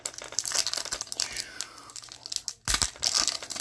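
Foil wrapper of a trading-card pack crinkling and tearing as it is pulled open by hand, with two sharper crackles near the end.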